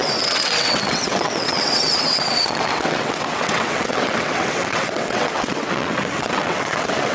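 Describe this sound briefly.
Fireworks going off without pause: dense crackling and sharp bangs from aerial bursts and firecrackers.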